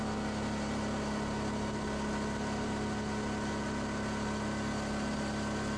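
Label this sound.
ATV engine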